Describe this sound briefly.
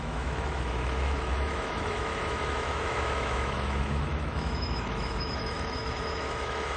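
Steady road noise of a motor scooter's engine running with street traffic, heavy in low rumble.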